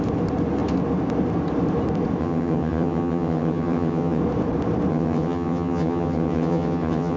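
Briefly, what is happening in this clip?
Steady low drone of an airliner cabin in cruise flight: engine and airflow noise.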